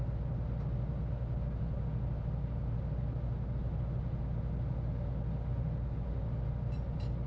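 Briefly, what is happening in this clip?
Diesel engine of an amphibious excavator running steadily with a deep, even drone.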